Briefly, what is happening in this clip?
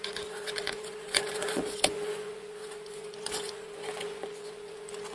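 Small light clicks and ticks of fingers handling tiny lights with wire leads against a plastic model hull, scattered and irregular, over a faint steady tone.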